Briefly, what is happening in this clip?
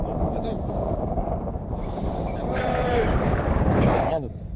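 Wind buffeting an action camera's microphone.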